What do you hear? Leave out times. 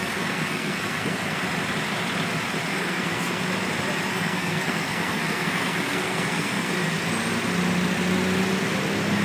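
A truck's engine running on the move, its pitch climbing again and again as it speeds up through the gears, over steady tyre and wind noise and the traffic close behind, heard from the open back of the truck.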